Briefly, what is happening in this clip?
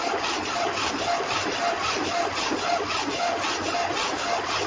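Small UV flatbed printer running a print job.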